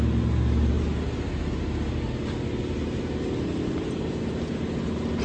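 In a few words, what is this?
machine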